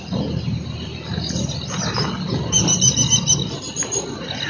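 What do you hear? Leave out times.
Birds chirping and calling.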